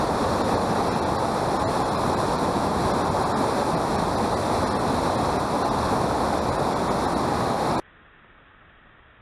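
Loud, steady rush of whitewater pouring over rocks in a small river cascade. It cuts off abruptly about seven and a half seconds in, leaving only a faint hiss.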